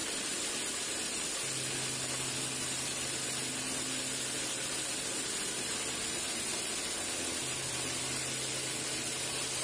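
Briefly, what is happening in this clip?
Homemade electric corn cracker, built from a bread tin and driven by a small electric motor, running and cracking dried corn kernels: a loud, steady rushing, grinding noise.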